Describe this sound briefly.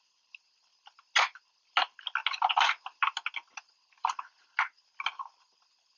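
Hands handling a 1/24 diecast model car: small clicks, taps and short rubbing sounds from fingers on the body and its opening parts.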